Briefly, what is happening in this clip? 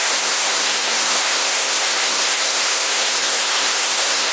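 Steady, even hiss of rushing water, unbroken and without changes.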